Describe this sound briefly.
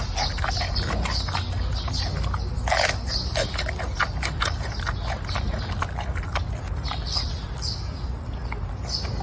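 Giant panda biting and chewing a fresh bamboo shoot: a continuous run of crisp crunching clicks as the fibrous stalk breaks.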